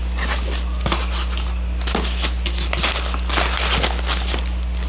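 Paper and cardboard rustling and crinkling as an opened shipping box and its wrapped contents are handled, with scattered light crackles over a steady low hum.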